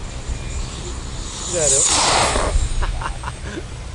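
A whoosh of air that swells and fades about two seconds in, with a high whistle falling in pitch: an ABm F4 'Orca' 2.9 m RC glider's airframe cutting through the air at speed as it passes.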